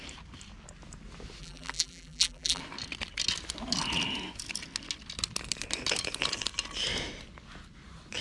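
Handling noises as a hairtail is landed on a concrete quay and gripped in a cloth: many sharp clicks and taps of the lure, line and rod, with rustling swells about three and a half and six and a half seconds in.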